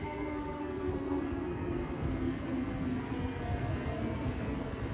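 Shinkansen train in the white, copper and blue E7-series livery pulling in along the platform and slowing. Its motor whine falls slowly in pitch over a steady rumble of wheels on rail.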